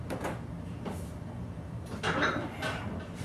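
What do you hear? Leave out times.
A lifter breathing hard in short, loud, forceful blasts while straining through and recovering from a 500-pound vertical leg press single.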